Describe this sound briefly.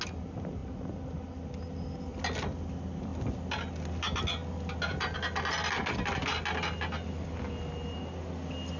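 Skid steer engine running steadily as its hydraulic log splitter forces big rounds through the wedge. Wood cracks sharply several times.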